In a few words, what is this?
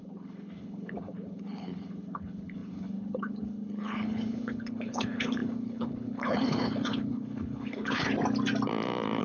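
water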